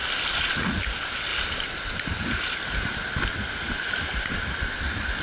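Creek water sloshing and swirling around the legs of someone wading through knee-deep water, with irregular low buffeting.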